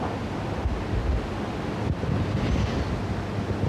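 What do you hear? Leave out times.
Steady low rumble and hiss of room background noise, with a few soft low bumps.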